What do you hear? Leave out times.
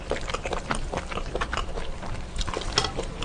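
Close-up eating sounds: chewing of spicy stir-fried octopus, many short wet mouth clicks.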